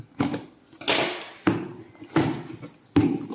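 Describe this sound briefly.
Cardboard delivery box being opened by hand.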